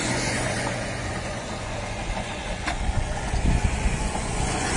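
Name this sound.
road traffic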